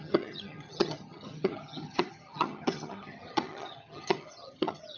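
Large knife chopping a conger eel into chunks on a round wooden stump block: a steady run of sharp chops, about ten of them, roughly two a second.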